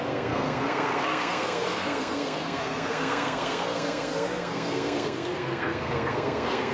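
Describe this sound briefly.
A field of dirt-track late model race cars running laps together, several engines at once, their pitch rising and falling as they accelerate out of the turns and pass by.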